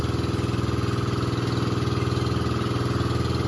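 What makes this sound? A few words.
engine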